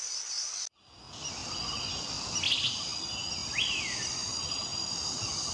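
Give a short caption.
Forest ambience.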